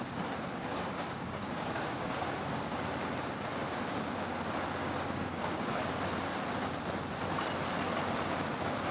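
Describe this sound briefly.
Harley-Davidson V-twin motorcycle cruising steadily at highway speed.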